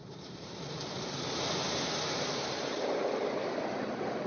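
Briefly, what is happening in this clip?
High-pressure water jets of a PDQ Laserwash 360 Plus touchless car wash spraying the car, heard from inside the cabin.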